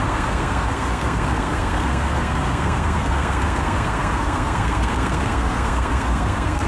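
Steady hiss of rain falling on a pond, with a constant low rumble underneath and a few faint ticks of drops.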